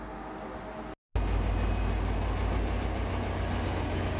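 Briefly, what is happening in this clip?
MBTA F40-series diesel locomotive running loudly as it moves its commuter train, with a heavy steady deep rumble.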